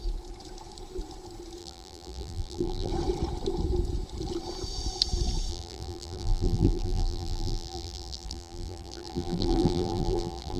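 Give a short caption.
Underwater sound of a diver breathing on scuba.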